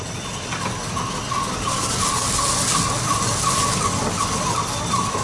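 Prince Bernhard's titi monkeys calling in a duet: a rapid series of short, repeated notes, starting about half a second in.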